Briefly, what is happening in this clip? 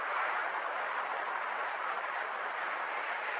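Steady rushing noise of wind blowing across the microphone, even and unbroken.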